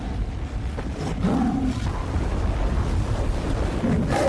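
Big cats roaring twice, about a second in and again near the end. Behind them is a steady low rumble of tornado wind.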